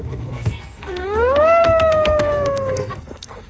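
An Alaskan malamute gives one long howl-like "woo" of about two seconds, rising in pitch and then slowly sliding down. A few light clicks fall during it.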